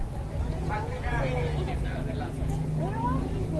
El Prado, Cochabamba, Bolivia - El Prado, Cochabamba
por Nelson Marca
23 September 2013, 10:18